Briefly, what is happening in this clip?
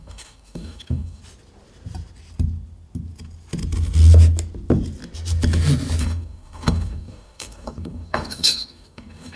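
Food being prepared by hand at a kitchen worktop.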